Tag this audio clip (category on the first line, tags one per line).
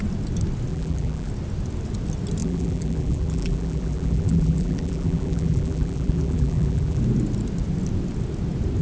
Soundscapes > Nature
crackle
burning